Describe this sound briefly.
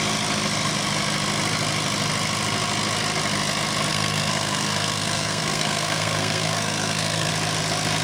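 Farmall tractor's engine running steadily at full throttle under heavy load, pulling a weight sled down the track.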